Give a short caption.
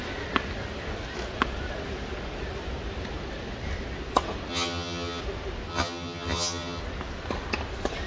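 Scattered sharp knocks and clicks at irregular intervals.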